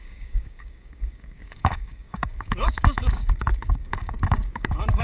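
Wind buffeting the microphone during a paraglider's take-off run, with thumping running footsteps about twice a second. Voices or hard breathing come in over it in the second half.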